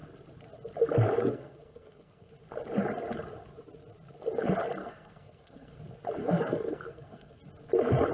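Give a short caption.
Snorkeler breathing through a snorkel, heard underwater through the camera housing.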